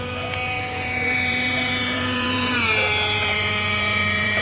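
Electric motor and propeller of a small foam RC airplane whining overhead, its pitch stepping down about three seconds in and then holding steady.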